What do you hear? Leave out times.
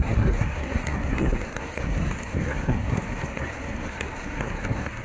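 Road bicycles riding in a racing bunch, heard from a camera on one of the bikes: wind rushing over the microphone and tyre and road rumble that swells and fades, with scattered light clicks.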